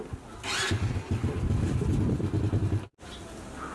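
A small step-through motorcycle engine running, loud and low, from about a second in. It cuts off abruptly a little after three seconds, leaving a quieter steady background.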